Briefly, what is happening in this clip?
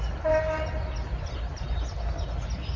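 Outdoor ambience.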